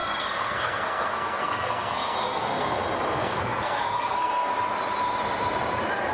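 Echoing din of a busy volleyball gym: many voices and play from several courts, with ball hits and short shoe squeaks during a rally.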